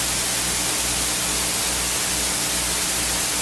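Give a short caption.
Steady hiss with a low electrical hum: the recording's own background noise.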